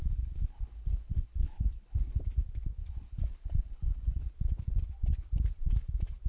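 Hand sounds: fingers fluttering and brushing right at a stereo microphone, making a quick, irregular run of soft, deep thuds, about five or six a second, with small clicks on top.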